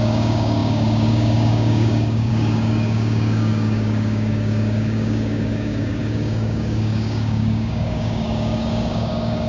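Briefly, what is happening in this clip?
Heavy truck's diesel engine running steadily, its note holding fairly level with small rises and falls.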